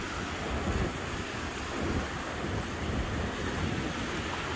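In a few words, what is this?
ocean waves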